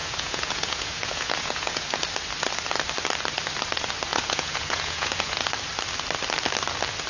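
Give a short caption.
Rain, with a dense run of sharp ticks from single drops landing close by over a soft hiss, and a faint low hum underneath.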